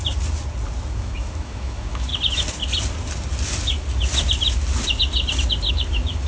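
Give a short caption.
Three-day-old chicken chicks peeping in quick runs of short, high chirps, over a steady low hum.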